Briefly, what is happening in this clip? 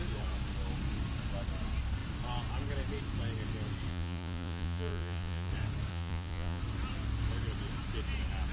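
Indistinct distant voices from players and onlookers over a steady low rumble.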